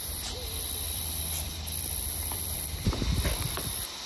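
Insects buzzing in a high-pitched chorus that pulses in bursts of about a second with short breaks, over a steady low rumble; a few soft knocks come about three seconds in.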